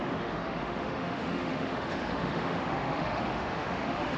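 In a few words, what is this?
cat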